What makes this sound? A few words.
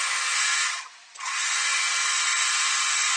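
sewing machine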